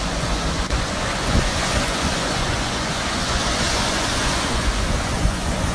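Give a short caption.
Surf breaking and washing up on the shore.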